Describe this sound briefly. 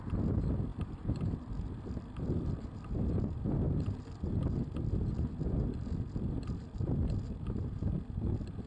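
Wind buffeting the microphone of a bicycle-mounted camera while riding, a steady gusty rumble with road noise.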